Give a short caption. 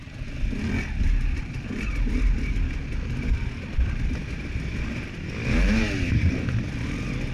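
Husaberg 300 two-stroke enduro motorcycle engine running and revving as the bike is ridden slowly over rough forest ground.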